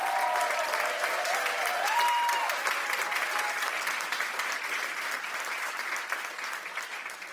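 Audience applauding with dense, steady clapping that tapers slightly toward the end.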